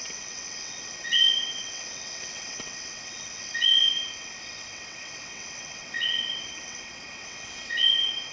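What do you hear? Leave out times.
An animal calling repeatedly.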